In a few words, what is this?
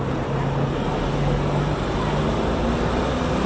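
road traffic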